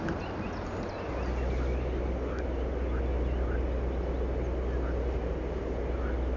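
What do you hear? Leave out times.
Riverbank ambience.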